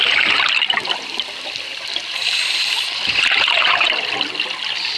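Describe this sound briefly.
Underwater scuba-dive sound.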